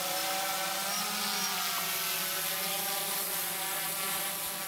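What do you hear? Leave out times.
Multirotor drone's propellers whirring steadily: a whine of several pitches that wavers slightly up and down as the motors adjust, over a strong hiss.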